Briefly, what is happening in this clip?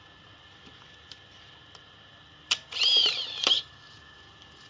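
Skina weatherproof 35mm compact camera firing: a sharp shutter click.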